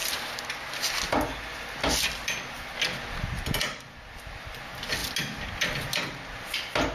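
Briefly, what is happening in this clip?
Metal clicks and knocks from hand tools working a C-frame ball joint press on the steering knuckle of a Dana 30 front axle.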